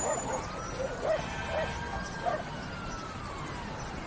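A faint distant siren: one slow wail that rises and then falls, with a few soft short sounds beneath it.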